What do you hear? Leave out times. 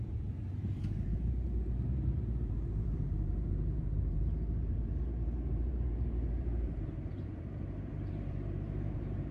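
Car engine and tyre noise heard from inside the cabin while driving slowly. It is a steady low drone that shifts in level and pitch several times as the car speeds up and slows.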